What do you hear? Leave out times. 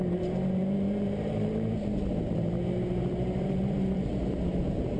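Subaru Forester's flat-four engine driven hard, heard from inside the car's stripped cabin: its pitch climbs through each gear and drops at the upshifts, with quick lifts and re-accelerations for corners.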